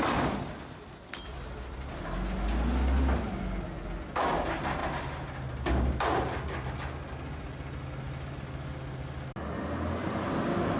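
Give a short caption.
Garbage truck at work.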